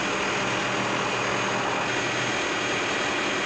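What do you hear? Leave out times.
Helicopter cabin noise heard from inside the cockpit.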